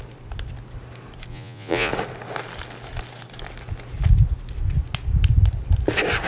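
Bare hands crumbling and crushing dry chunks of reformed gym chalk in loose powder: crisp crunching bursts about two seconds in and again near the end, with dull low thuds in between as the hands press into the pile.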